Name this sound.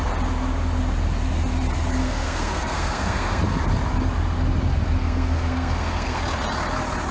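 diesel train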